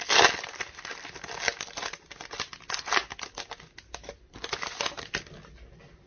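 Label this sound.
foil wrapper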